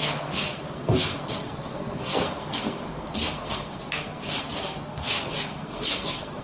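Short, quick, hissy breaths through the nose and mouth, about two to three a second, the rhythmic breathing of a Pilates exercise.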